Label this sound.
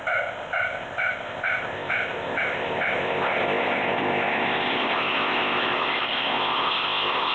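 freight train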